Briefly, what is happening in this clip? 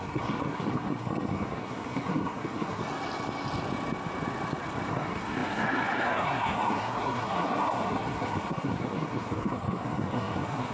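Motorcycle riding along a rough, wet road: the engine runs steadily under road and wind noise.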